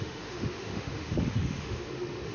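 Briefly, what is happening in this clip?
Pigeons cooing.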